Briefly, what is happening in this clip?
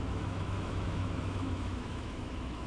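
A tugboat's diesel engines running steadily with a low hum, and its propeller wash churning the water along the hull, as the tug holds itself against the pier under power without lines.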